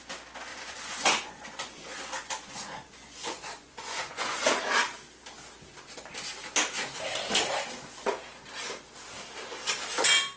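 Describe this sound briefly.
Metal kitchen utensils and pans clattering and knocking irregularly as a toddler rummages through them.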